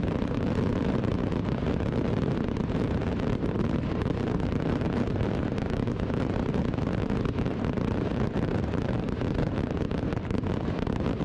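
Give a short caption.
Aerial fireworks display firing a dense barrage: many shells bursting in rapid succession, blending into a continuous rumble of bangs and crackle.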